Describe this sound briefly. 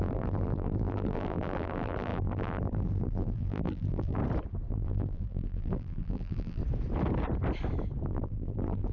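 Strong, gusty wind buffeting the camera microphone: a loud, low rumble that surges and dips irregularly with the gusts.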